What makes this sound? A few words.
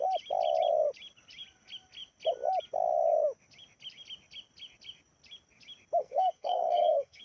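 dove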